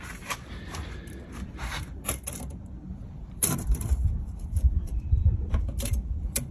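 Steel tape measure being pulled out and held against the tyre, giving a series of sharp metallic clicks and rattles, the loudest about three and a half seconds in, with a low rumble in the second half.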